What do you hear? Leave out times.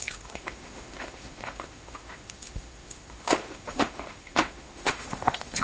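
Close-miked chewing of jajangmyeon noodles in black bean sauce: many sharp, wet mouth clicks and smacks at an irregular pace.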